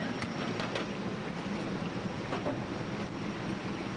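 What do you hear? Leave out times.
Steady rushing noise of a gas wok burner running in a commercial kitchen, with scattered sharp clinks of a metal ladle and utensils against the wok.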